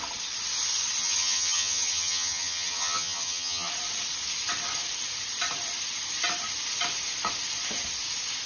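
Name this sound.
frying pan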